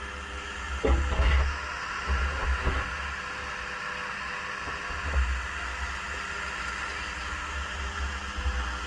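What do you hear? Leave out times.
Water splashing and sloshing against a gigging boat's side as a gig spear is thrust in and worked, over a steady low motor rumble.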